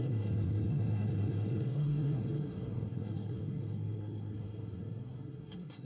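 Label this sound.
rumble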